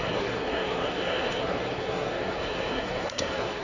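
Steady murmur of a ballpark crowd, then one sharp crack of a bat hitting a pitched fastball about three seconds in.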